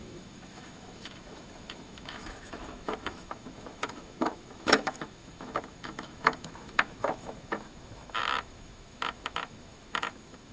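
Plastic clicks and rattles of a tail-light bulb holder being twisted out of its lamp housing and an amber PY21W indicator bulb being pulled from its bayonet socket: a string of irregular sharp clicks, with a brief scrape a little past eight seconds in.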